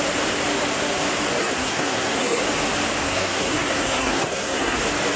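Steady, loud rushing din of a crowded railway station waiting hall, with a faint steady hum underneath.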